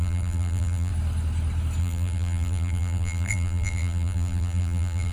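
Engine of the shed-delivery truck rig idling steadily as a low hum, with a few faint metallic clinks about three to three and a half seconds in.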